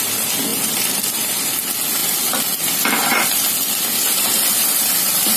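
Sabudana khichdi sizzling in a pan on the stove while a wooden spatula stirs and scrapes through it, with a couple of louder strokes about halfway through.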